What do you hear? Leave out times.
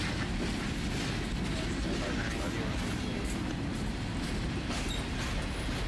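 A freight train's cars rolling slowly past on steel wheels: a steady low rumble with a run of clicks as the wheels pass over the rails.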